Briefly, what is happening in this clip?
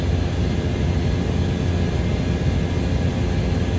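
Cabin noise of an Embraer 190 airliner in flight, heard from a window seat: a steady, deep drone of airflow and its two GE CF34 turbofan engines, with several constant hums and whines on top.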